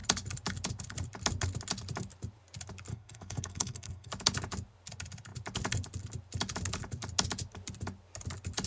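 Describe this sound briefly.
Typing on a keyboard.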